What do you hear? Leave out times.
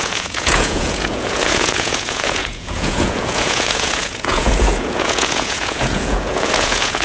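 Hands squeezing and crumbling a heap of soft, powdery reformed chalk with small lumps in it: a continuous dry crunching and crackling, with frequent louder crunches as handfuls are crushed.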